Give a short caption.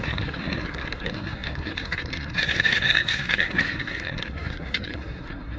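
Huanglong 600 inline-four motorcycle running at road speed, with wind and road noise over a low, steady engine note.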